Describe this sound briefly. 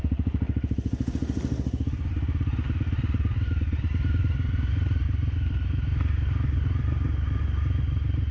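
Motorcycle engine running steadily while riding over a rough, loose-stone road, with clattering from the bike over the stones.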